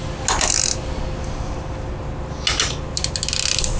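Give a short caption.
A ratchet-head wrench tightening engine crankcase bolts snug: short bursts of ratchet clicking and sharp metal clicks and taps as the socket is set on each bolt, coming at irregular intervals.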